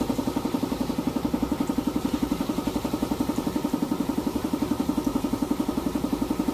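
An engine idling steadily, with a rapid, even pulse of about ten beats a second.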